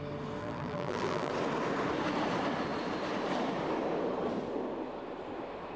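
Train passing close by: the rushing noise of wheels on rails swells about a second in, is loudest in the middle, and eases off toward the end.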